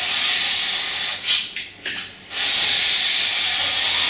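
A Toko Edge Tuner Pro's medium file scraping along a ski's steel side edge as the sharpener is pushed down its length: a loud rasping hiss. It comes as one long stroke, a short break with a few brief scrapes, then a second long stroke.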